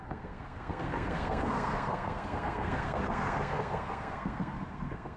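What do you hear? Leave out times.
Wind buffeting the camera microphone.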